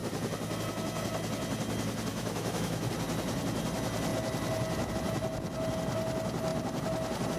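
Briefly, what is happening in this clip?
UH-1B Huey helicopter running, heard from inside the cabin. The two-bladed main rotor makes a fast, steady chopping beat over the whine of the turbine.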